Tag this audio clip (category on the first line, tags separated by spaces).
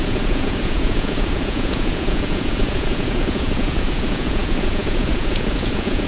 Soundscapes > Nature
weather-data nature phenological-recording natural-soundscape Dendrophone modified-soundscape alice-holt-forest sound-installation raspberry-pi field-recording artistic-intervention soundscape data-to-sound